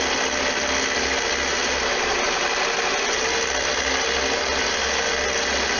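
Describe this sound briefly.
Harbor Freight 1x30 belt grinder, converted to a variable-speed DC motor, running steadily while the edge of a parting tool is held against the moving abrasive belt for sharpening.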